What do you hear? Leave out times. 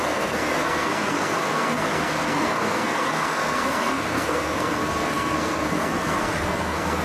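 Steady interior running noise of a Renfe series 447 suburban electric multiple unit, an even rushing din with a few faint steady hums.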